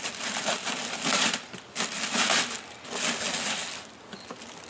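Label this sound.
plastic bag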